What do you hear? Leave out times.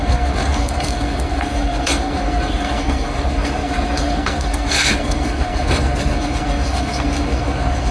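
Handling and cloth-wiping of an open Epson L3110 printer's carriage mechanism: scattered light clicks and knocks of its plastic and metal parts.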